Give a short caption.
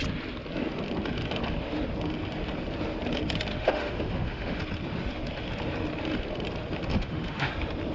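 Wind buffeting the microphone over a steady rough rumble and crackle of tyres on a trail, with scattered knocks and rattles, as from a mountain bike being ridden over uneven ground.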